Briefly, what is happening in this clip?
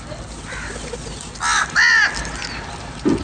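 A flock of house crows cawing while feeding.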